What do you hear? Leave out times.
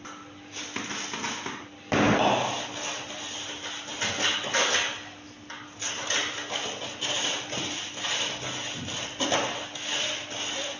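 A bristle brush scrubbing along an aluminum window frame and sill in uneven back-and-forth strokes.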